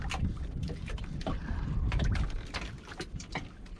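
Paper banknotes rustling and flicking in quick, irregular crackles as they are counted by hand, over a low rumble.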